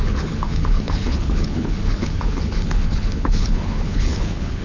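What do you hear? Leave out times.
Stylus writing on a tablet: faint scratching strokes and light taps as an equation is handwritten, over a low steady hum.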